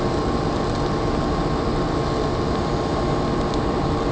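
TIG welding arc running at about 165 amps on a steel plate, a steady hiss, as 1/8-inch filler rod is dipped into a fill pass.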